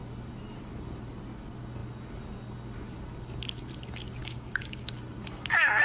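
A cat licking at a treat, with faint wet licking clicks over a steady low hum. About five and a half seconds in, it lets out a loud, drawn-out meow.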